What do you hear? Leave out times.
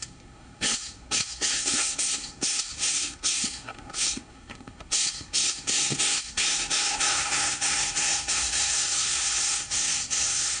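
Compressed air hissing from a lever-controlled automotive air nozzle as it inflates the rubber bladder of a cut-open reverse osmosis storage tank.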